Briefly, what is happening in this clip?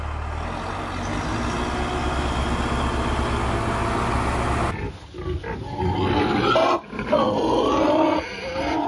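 Boar and sows in a crowded pen squealing and grunting.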